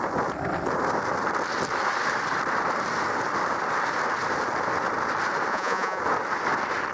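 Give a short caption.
Steady rush of wind on the microphone mixed with the sailboat's foaming wake and breaking waves, loud and continuous.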